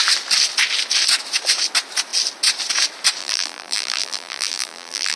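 Hooves of a walking gypsy cob and its handler's boots crunching on gravel: an irregular run of steps, several a second.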